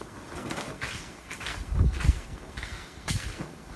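Plastic greenhouse sheeting rustling and crackling in the wind, with a low buffet of wind on the microphone about halfway through.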